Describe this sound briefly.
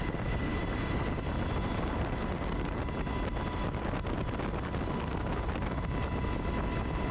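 Cabin noise of a UH-60 Black Hawk helicopter in flight: a loud, steady rotor and engine din heavy in the low end, with a steady high whine over it.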